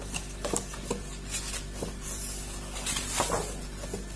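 Magazine pages being turned and handled: faint, scattered paper rustles and soft clicks over a steady low hum.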